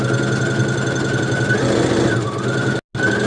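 Electric domestic sewing machine stitching a seam: the motor whine rises as it comes up to speed at the start, then runs steadily with a brief dip in speed a little past halfway. The sound cuts out for an instant just past three seconds.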